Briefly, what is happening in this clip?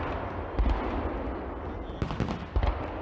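Fireworks shells bursting in the sky.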